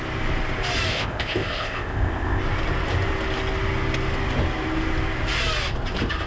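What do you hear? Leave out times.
Bells 4000 firewood processor running under load, heard from inside its cab: a steady engine and hydraulic drone.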